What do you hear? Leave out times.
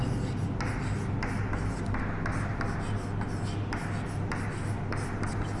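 Chalk writing on a chalkboard: short irregular scratches and taps of the chalk as a word is written, over a steady low hum.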